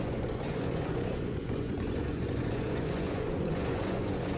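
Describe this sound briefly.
Four-stroke carbureted engine on a test stand running steadily, its piston rings replaced with rubber ones.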